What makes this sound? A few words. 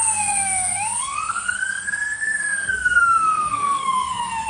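siren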